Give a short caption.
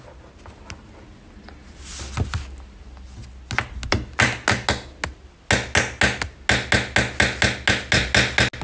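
Cockatoo rapidly tapping a plastic pen held in its foot against a desk.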